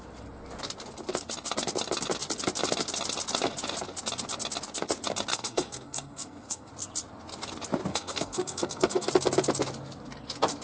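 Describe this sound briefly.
Scattered knocks and clicks of a motorcycle radiator being set back in place.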